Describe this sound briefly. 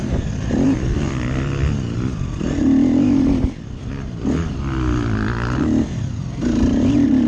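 Off-road dirt bike engine heard on board, revving hard and backing off again and again as the throttle is opened and shut along a tight race trail.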